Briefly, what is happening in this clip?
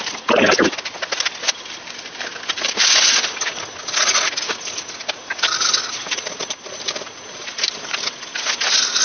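Rags scrubbing and wiping a greasy steel hydraulic cylinder on a workbench: irregular rubbing and scuffing with scattered light metallic clinks and rattles.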